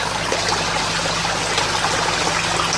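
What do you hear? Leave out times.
Shallow creek water trickling steadily over stones, with a few faint clicks.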